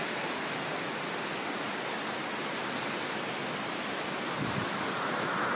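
Steady rushing of a mountain creek running over rocks, an even hiss with no changes.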